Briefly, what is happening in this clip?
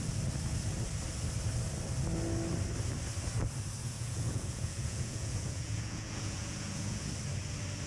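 Motorcycles cruising at highway speed: steady wind and road rush over the bike-mounted camera, with a low, even engine drone underneath.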